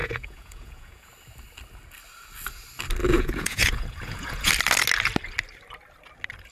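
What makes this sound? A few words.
underwater water flow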